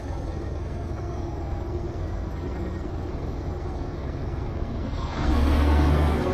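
Steady roadside traffic background, then a motor vehicle passing close by about five and a half seconds in: louder for about a second with a low rumble, then fading.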